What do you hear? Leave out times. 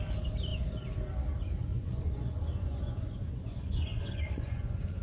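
Steady low wind rumble on the microphone on an open field.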